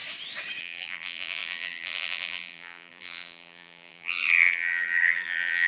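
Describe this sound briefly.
Wallace's standardwing bird-of-paradise calling in two long runs of rapid repeated notes.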